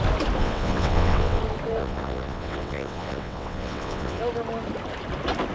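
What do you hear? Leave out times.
Wind noise on the microphone and water washing along a small sailboat's hull as it sails under spinnaker.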